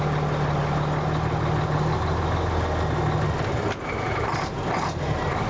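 A 1985 Mack R Model truck's diesel engine idling steadily, heard at its vertical chrome exhaust stack, with a few brief rushes of noise about four to five seconds in.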